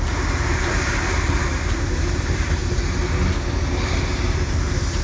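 Tractor-trailer car hauler on the move: steady engine rumble mixed with tyre and wind noise.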